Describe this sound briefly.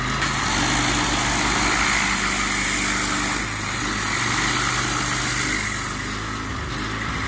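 Engine-driven pressure washer running steadily under the hiss of its turbo-nozzle water jet as it strips old paint from a garage door.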